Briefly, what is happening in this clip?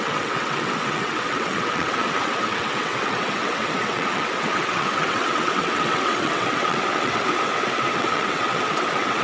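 Steady rushing of a shallow, fast-flowing river running over stones, with a thin steady high tone running through it.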